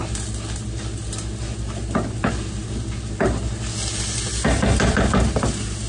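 Hoecakes frying in vegetable oil in skillets with a steady sizzle, while spatulas scrape and tap against the pans. A few single taps come in the middle, and a quick run of scraping clatter follows about four seconds in.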